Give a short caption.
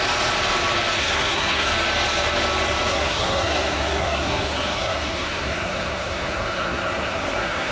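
Airbus A321neo jet engines running as the airliner rolls slowly along the runway.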